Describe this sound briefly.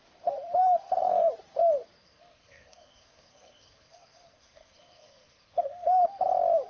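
Spotted dove cooing.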